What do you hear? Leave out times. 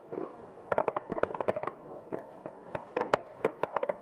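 Fireworks display.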